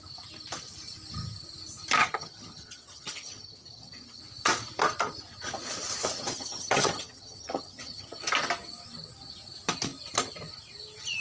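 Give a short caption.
Dry branches being broken up and chopped for firewood: sharp cracks and knocks at irregular intervals, a few of them loud, with dry twigs and leaves rustling and scraping between blows.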